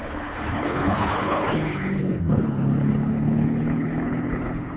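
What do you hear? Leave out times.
Mercedes SL 63 AMG's twin-turbo V8 revving hard.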